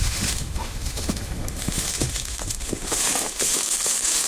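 Clear plastic wrapping crinkling as a stroller umbrella sealed in it is handled and unwrapped, growing louder about three seconds in.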